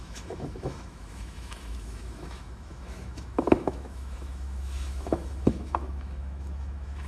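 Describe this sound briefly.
Kingson battery-powered electric pruning shear cutting through a wooden branch.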